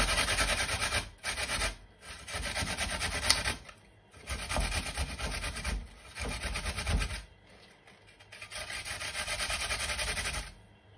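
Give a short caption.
Fresh ginger root being grated on a metal box grater.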